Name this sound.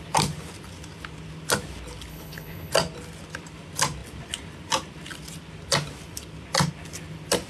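slime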